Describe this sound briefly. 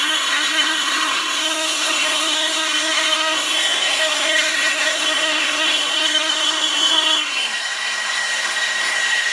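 CNC router spindle running at high speed with its cutter routing a groove in a plywood sheet: a steady whine of several held tones over dense cutting noise.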